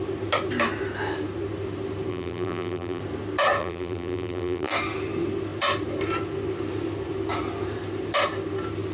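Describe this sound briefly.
Spoon and cookware knocking and clinking against each other in separate sharp strikes, about seven in all.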